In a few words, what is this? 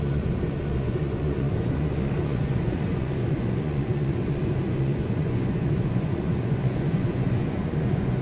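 car wash dryer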